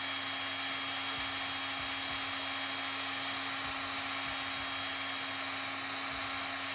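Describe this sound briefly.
Handheld hot air gun (heat gun) running steadily: a constant motor hum with a rush of blown air.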